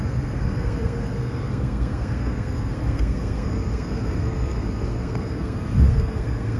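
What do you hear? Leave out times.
Jet airliner cabin while taxiing onto the runway: a steady engine hum and rumble that grows slowly louder, with a few faint tones drifting in pitch.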